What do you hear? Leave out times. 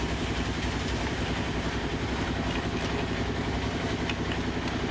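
Engine of a concrete mixer running steadily at an even, fast chug, with no change in speed.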